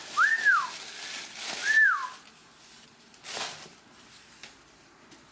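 A person whistling two short notes, each sliding up and then back down in pitch, about a second and a half apart, followed by a brief noise about three seconds in.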